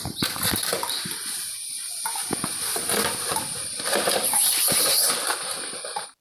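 Used engine oil pouring from the sump drain of a Greaves 6.5 hp diesel engine into a basin below, an irregular splashing and pattering. A thin, steady high-pitched tone sounds behind it and cuts off suddenly near the end.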